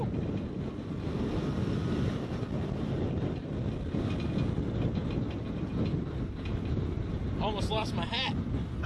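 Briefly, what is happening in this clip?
2018 Polaris Ranger XP 1000's twin-cylinder engine running under load as the UTV drives through snow, heard from inside the cab.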